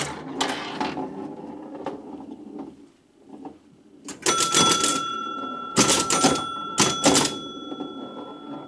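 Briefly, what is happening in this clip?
Gottlieb 1969 Airport electromechanical pinball machine in play: bursts of mechanical clacking from its relays, coils and score reels.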